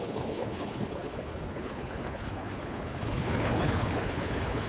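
Road traffic noise: a steady rumble of car and truck engines in congested city streets, growing louder about three seconds in.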